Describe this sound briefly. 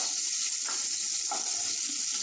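Small prawns frying in hot vegetable oil in a non-stick kadai, a steady sizzle, with a wooden spatula scraping and tapping the pan several times as the fried prawns are lifted out.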